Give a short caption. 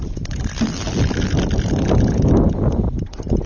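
Wind rumbling on a phone's microphone aboard an open boat.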